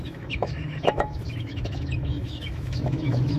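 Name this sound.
engine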